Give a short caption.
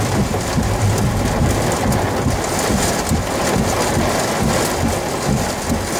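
Heavy thunderstorm rain pounding on a vehicle.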